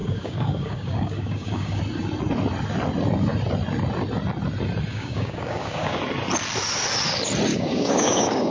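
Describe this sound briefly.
Wind rushing over the microphone on a moving motorcycle, mixed with engine and road noise.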